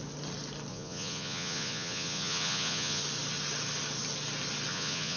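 Bacon frying in hot oil, a steady sizzling hiss that gets louder about one and a half seconds in as the strips are turned over with metal tongs, with a single click of the tongs near the start. The oil is running very hot and spattering.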